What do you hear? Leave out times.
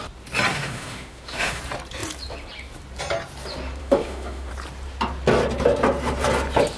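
Metal clatter and scraping of a poker raking embers in a clay oven against a metal tray, and a metal pan set down on the ash, in a run of short knocks and clinks. Birds chirp now and then.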